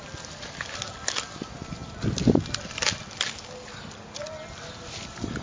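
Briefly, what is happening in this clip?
Pipe wrench turning a rusty steel water riser out of its threaded tee: scattered metal clicks and scrapes from the wrench and threads, with a few louder, lower bursts.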